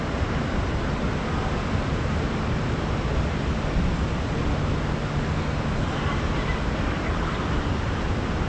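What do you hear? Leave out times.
City street traffic heard from high above: a steady wash of engine and tyre noise with a low rumble.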